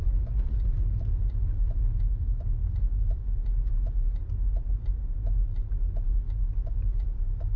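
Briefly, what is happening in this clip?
Car driving on snowy roads, a steady low rumble of engine and tyres.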